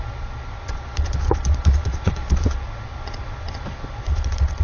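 Computer keyboard being typed on: faint, irregular key clicks, several a second in spurts.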